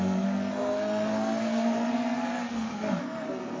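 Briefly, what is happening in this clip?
Lotus Cortina Mk II's twin-cam four-cylinder engine at full throttle as the car accelerates hard past and away up the hill.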